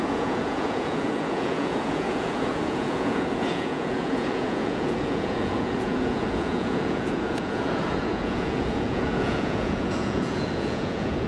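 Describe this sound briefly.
New York City subway train running steadily: a continuous rumble and rattle of wheels on the rails and traction motors, with no pause or change in level.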